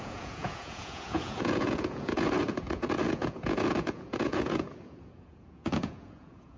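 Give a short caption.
Fireworks display.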